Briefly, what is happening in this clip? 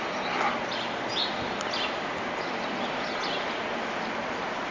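Small birds chirping, many short high calls coming irregularly, over a steady low background hum.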